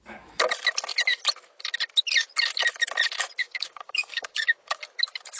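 Wooden spring clothes pegs being opened and clipped onto the edges of layered fabric: a busy run of sharp clicks and small squeaks, the sharpest click about half a second in.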